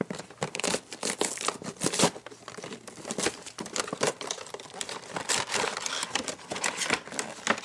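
A cardboard toy box being torn open by hand and its clear plastic insert pulled out: crinkling plastic and tearing card, with many small irregular clicks and rustles.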